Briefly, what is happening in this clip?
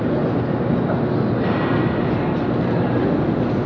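Steady din of a large, crowded exhibition hall: many people murmuring at once, blended with the hall's background hum, with no single voice or event standing out.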